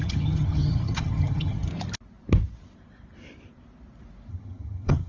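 A steady low rumble with scattered clicks cuts off abruptly about two seconds in. Then come two dull, heavy thumps about two and a half seconds apart.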